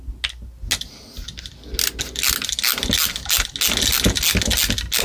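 A screwdriver turning the green ground screw on a light switch down onto a looped copper ground wire. After a couple of nearly quiet seconds with a few single clicks, it gives a fast, even run of sharp clicks, about four or five a second.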